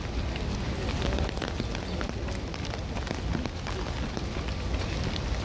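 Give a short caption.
Rain falling: a steady hiss with many scattered sharp ticks of drops striking close by.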